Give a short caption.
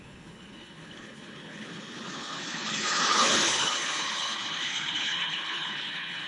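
Traxxas Slash 4x4 RC truck's brushless electric motor and drivetrain on a full-throttle speed run, a high whine.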